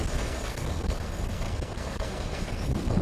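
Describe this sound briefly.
Freight train cars, tank cars and a boxcar, rolling past close by.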